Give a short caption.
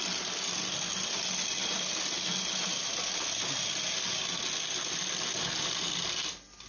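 Motor and gearing of an H0-scale Edison model streetcar running on its track: a steady mechanical whirring with occasional sharp clicks.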